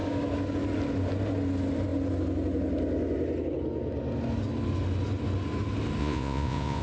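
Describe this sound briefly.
Performance car engines running with a deep steady rumble as cars roll slowly at low revs, a steady tone riding over the exhaust note.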